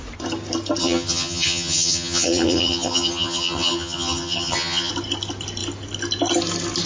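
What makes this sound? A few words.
water tap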